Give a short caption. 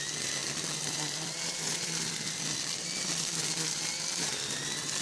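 Makita DUR187LZ 18V cordless brushless line trimmer running, its two-line nylon head whipping through stinging nettles and weeds.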